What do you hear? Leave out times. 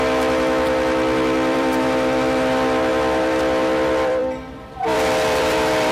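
Diesel freight locomotive's air horn sounding a chord of several notes: two long blasts and a short one.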